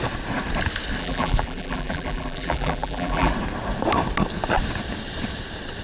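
Surf washing with wind on the microphone, and scattered clicks and knocks from handling a fishing rod and spinning reel, the sharpest pair about four seconds in.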